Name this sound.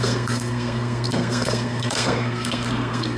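cutlery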